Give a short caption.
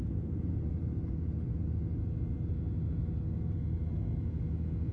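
Steady low rumble inside a Boeing 737-800's passenger cabin, with a few faint steady tones above it.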